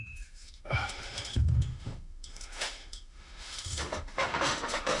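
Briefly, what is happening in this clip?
Small metal clicks, taps and scrapes as a hex key works the set screw of a Moen Posi-Temp shower valve handle.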